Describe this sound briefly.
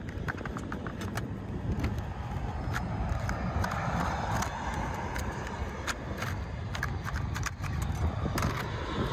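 Plastic pry tool scraping and clicking against a stucco wall and behind formed plastic sign letters, working them loose from their stud posts, in many short irregular strokes.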